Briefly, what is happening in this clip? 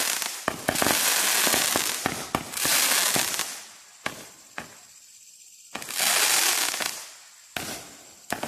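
Spook Fireworks Ballistic barrage cake firing shot after shot.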